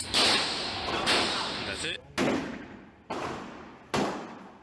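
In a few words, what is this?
revolver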